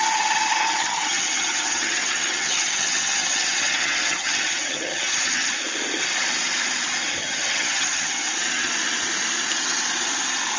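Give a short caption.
Cordless drill running steadily with a glass hole saw grinding its way into the wall of a glass jar, the cut kept wet with water.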